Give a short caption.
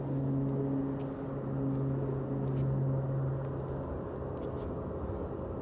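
Boeing 737 jet engines rumbling as the airliner rolls along the runway.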